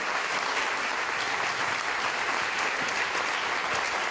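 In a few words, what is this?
applause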